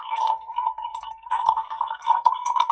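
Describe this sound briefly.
A thin, steady stream of tea poured from a glass pitcher into a tall ribbed glass cup, trickling and splashing, its pitch rising slowly as the cup fills.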